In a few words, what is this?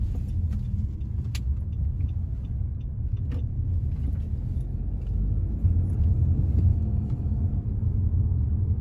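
car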